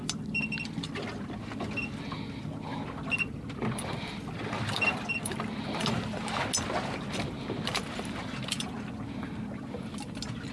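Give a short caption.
Boat engine idling with a steady low hum, under scattered clicks and knocks from handling gear on board and a series of faint short high beeps.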